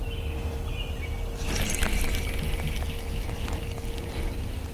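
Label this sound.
water splash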